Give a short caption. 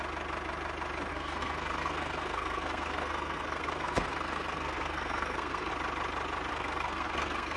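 Small electric motor and gear drive of a homemade model tractor running steadily.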